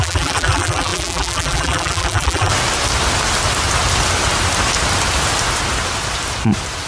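Sudden rain shower, a steady patter of rain falling with scattered single drop ticks, swelling in over the first second. Near the end a short, sharp vocal sound cuts in once over the rain.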